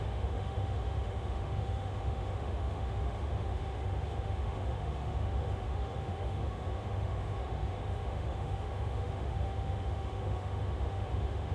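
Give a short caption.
Steady mechanical hum over a low rumble, with several constant tones held throughout and no change in level.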